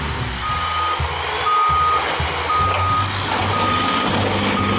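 A dump truck's reversing alarm beeping steadily, about once a second, over the low rumble of the truck's diesel engine. A few sharp knocks sound near the middle.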